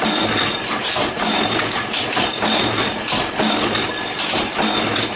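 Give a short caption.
A 10-ton mechanical power press punching out small metal pieces, stroke after stroke: a rapid, steady run of sharp clanks over the running hum of its motor and flywheel.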